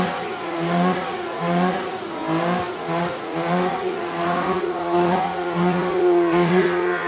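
Car engine held at high revs, its pitch wavering up and down about twice a second.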